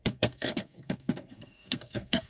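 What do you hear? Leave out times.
Hammer knocking on pallet wood slats as a pallet is broken down: runs of quick, sharp taps with short pauses between them.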